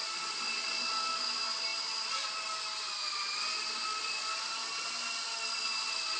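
Blade 120 SR sub-micro fixed-pitch RC helicopter flying: its electric motors and spinning rotors make a steady high-pitched whine that wavers slightly in pitch as it manoeuvres.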